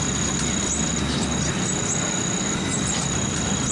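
Night insects trilling steadily at a high pitch, with a few faint short clicks over a low background rumble.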